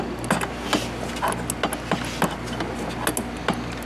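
Sharp metallic clicks and clinks of a wrench tightening a fitting, about a dozen at uneven spacing.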